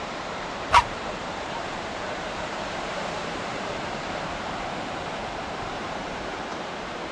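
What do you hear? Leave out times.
Steady wash of ocean surf on a sandy beach.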